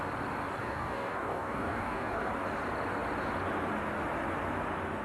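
Steady city traffic noise: a continuous, even wash of vehicle sound with no single event standing out.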